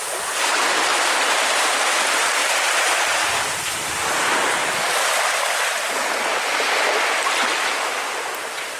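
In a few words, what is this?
waves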